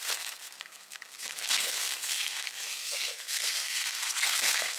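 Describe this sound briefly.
Thin white packing wrap crinkling and rustling as hands unwrap and handle it, with many irregular sharp crackles.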